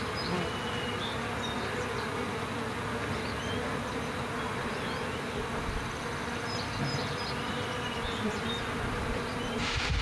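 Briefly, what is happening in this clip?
Honeybees buzzing steadily around a Langstroth hive entrance.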